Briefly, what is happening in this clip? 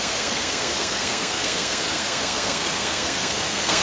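Small mountain waterfall and cascades pouring over rock: a steady, full rushing hiss of falling water.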